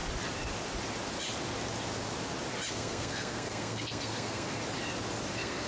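Soft outdoor ambience: a steady faint hiss with a few short, high bird chirps scattered through it, the clearest about one, two and a half and three and a half seconds in.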